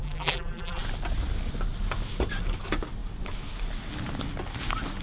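Wire-mesh live trap rattling and clinking as it is handled in brush, a few sharp metallic clicks among leaves rustling. A low wind rumble on the microphone runs underneath.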